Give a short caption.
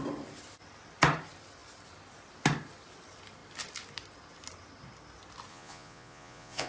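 Two raw eggs being cracked and opened over a bowl of cooked spaghetti: several sharp taps of eggshell, with faint crinkling of a plastic food-prep glove between them.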